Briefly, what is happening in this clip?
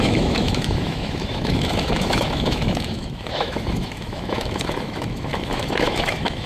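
Mountain bike rolling fast down a rocky dirt trail: tyres crunching over loose gravel, with the bike rattling over bumps and a low rumble of wind on the camera microphone.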